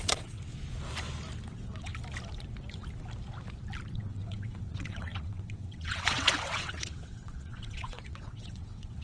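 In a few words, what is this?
fish splash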